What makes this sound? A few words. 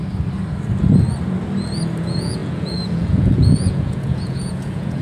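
pigeon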